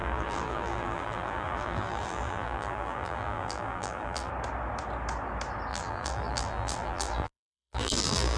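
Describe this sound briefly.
Outdoor background noise.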